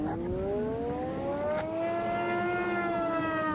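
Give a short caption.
Emergency vehicle siren wailing, its pitch sliding slowly low.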